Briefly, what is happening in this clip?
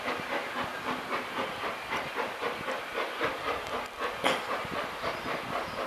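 Steam locomotive working under power.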